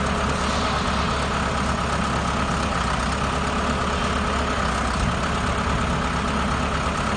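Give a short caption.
Small farm tractor's engine running steadily, its pace unchanged throughout.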